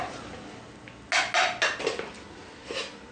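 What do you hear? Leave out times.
Dishes clinking as food is served from cooking pots onto a plate: a spoon and plate knock and scrape against the pots in short, irregular clinks.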